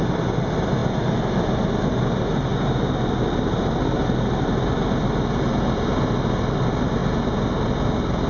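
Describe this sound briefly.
Helicopter engine and rotor noise heard from inside the cabin in flight: a loud, steady drone with a low hum underneath.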